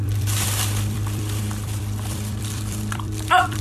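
A plastic bag crinkling faintly about half a second in, over a steady low hum. A short vocal 'uh' comes near the end.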